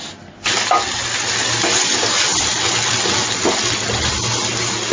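Spice paste in hot ghee and oil sizzling hard as water meets it, stirred with a wooden spatula that clicks now and then against the pan. The sizzle starts suddenly under a second in.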